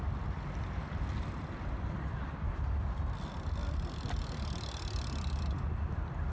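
Road bicycles passing, with a brief high buzz of a freewheel hub from about halfway through as a rider coasts by, over a steady low rumble.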